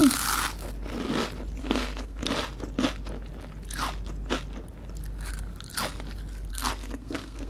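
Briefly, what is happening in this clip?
Thin, crispy snack chips bitten and chewed close to the microphone.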